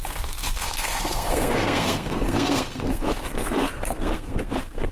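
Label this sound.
ice eating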